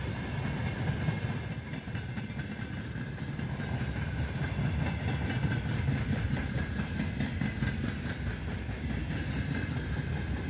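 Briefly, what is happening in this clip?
Freight train rolling past at close range.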